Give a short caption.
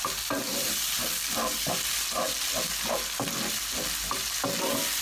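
Chopped tomatoes being stirred with a wooden spoon into onions and mixed vegetables frying in a non-stick pan: repeated spoon knocks and scrapes over a steady sizzle.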